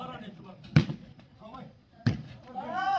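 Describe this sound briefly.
A volleyball struck hard by players' hands during a rally.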